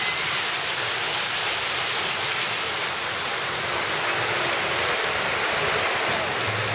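A steady, even rushing noise with no breaks; a low hum joins in near the end.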